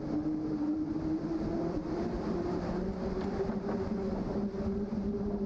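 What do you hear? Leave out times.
Wind and riding noise on a camera mounted on a moving bicycle: a steady rumble with a hum that drifts slowly up and down in pitch, and a few faint ticks early on.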